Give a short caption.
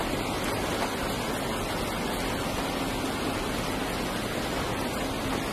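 Steady rain falling, a constant even hiss that eases slightly over time.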